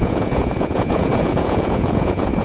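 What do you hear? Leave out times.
Steady rush of engine, road and wind noise from a moving bus, picked up by a microphone on its roof.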